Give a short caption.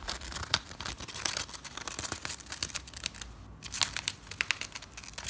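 A gerbil gnawing along the edge of a paper envelope, its teeth tearing the paper in quick rasping nibbles.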